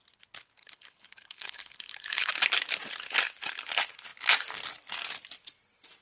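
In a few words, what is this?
foil wrapper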